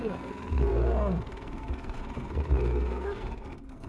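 A car engine running with a low rumble, with indistinct voices over it.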